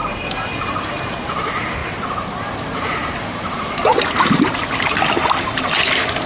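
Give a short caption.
Water splashing and sloshing as a hand scoops pond water into a muddy hole.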